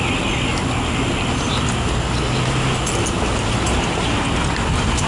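Outdoor background noise: a steady low hiss and hum with scattered faint clicks and ticks that come more often in the second half.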